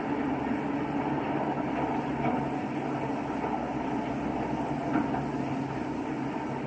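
Pilot launch's engine running steadily under way, with water rushing along the hull.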